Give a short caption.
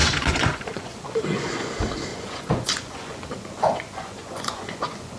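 A person biting into and chewing a piece of calzone.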